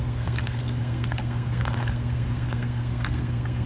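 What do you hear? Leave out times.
Doberman chewing a whole raw squirrel.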